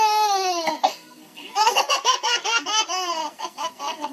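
Baby laughing: a long high squeal that slides down in pitch, then after a short pause a run of quick, rhythmic bursts of giggles.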